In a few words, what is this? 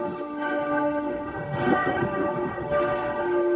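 church bell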